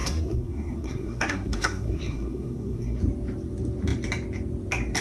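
Large plastic toy building blocks clicking and knocking together as they are handled and pressed onto a tower: a handful of irregular sharp clicks, over a steady low hum.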